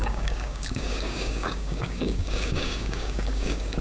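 Close-miked chewing and biting of Kinder Milk Slice bars, soft sponge cake with a milk filling: soft wet mouth sounds with scattered small clicks.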